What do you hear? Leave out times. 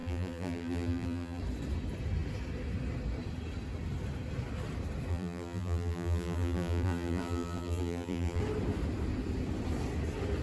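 Freight cars of a long manifest train rolling past at close range: a steady, continuous rumble of steel wheels on the rails.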